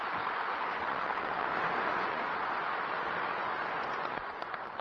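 Large audience applauding steadily in unison, the recording sped up to double speed.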